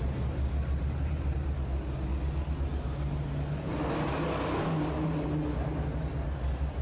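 Car engines running with a steady low hum, and a car driving past about halfway through, its sound swelling and then fading.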